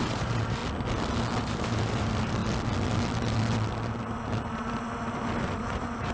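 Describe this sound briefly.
Walkera TALI H500 hexacopter's electric rotors humming steadily, heard through its onboard camera, with wind noise on the microphone.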